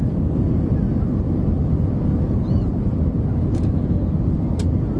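Steady low rumble inside an Airbus A320's cabin on the descent to landing: engine and airflow noise heard from a seat over the wing. Two faint clicks sound near the end.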